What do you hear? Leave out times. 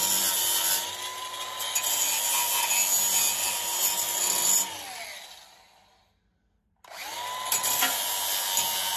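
DeWalt angle grinder running with its disc grinding against steel.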